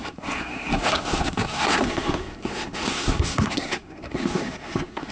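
A large cardboard toy box being worked open by hand: irregular scraping, rustling and clicking of cardboard, with a sharp knock about three and a half seconds in. The box is stiff and hard to open.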